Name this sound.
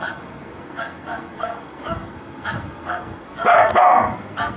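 dog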